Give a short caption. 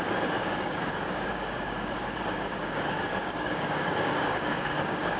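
Suburban passenger train running past along the platform.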